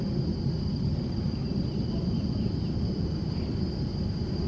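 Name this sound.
outdoor ambience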